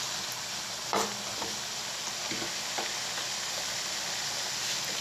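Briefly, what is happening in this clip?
Diced garlic, onion and tomato sizzling in oil in a wok as they cook down toward caramelizing, while a wooden spatula stirs and scrapes the pan. A few sharp taps of the spatula on the metal come through.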